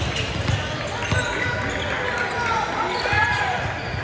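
Basketball dribbled on a hardwood gym floor: a steady run of low thumps, with people talking in the background.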